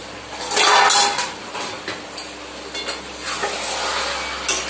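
Metal spoon stirring and scraping a thick jackfruit and chickpea curry in a steel pan, with one loud metal clatter about a second in and softer scrapes after it.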